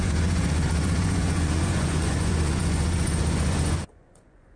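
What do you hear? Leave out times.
The Briggs & Stratton Intek V-twin engine of a Husqvarna rider mower running steadily.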